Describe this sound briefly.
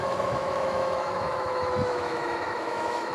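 Sur-Ron electric dirt bike's motor and primary chain drive whining while riding.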